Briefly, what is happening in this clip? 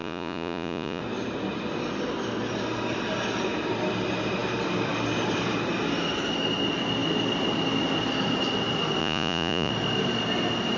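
R160 subway train running into an underground station: a steady rumble of wheels on rail with a long high wheel squeal.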